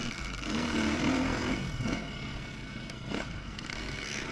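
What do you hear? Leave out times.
Dirt bike engine revving up and down as it is ridden hard on a rough trail, with knocks and rattles from the bike.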